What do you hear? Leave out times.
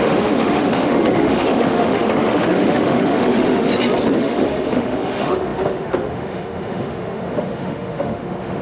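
Passenger train cars rolling past, their wheels clicking over the rail joints.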